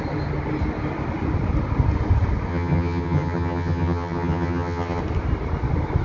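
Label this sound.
engine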